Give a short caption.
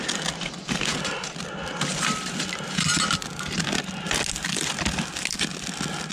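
Birch bark tinder crackling as it burns in a small steel stove, with irregular sharp snaps, mixed with the crinkle of bark and twigs being handled.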